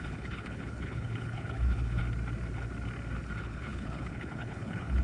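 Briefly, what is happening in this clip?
Small electric motor of a rotating display turntable running with a steady whine over a low hum.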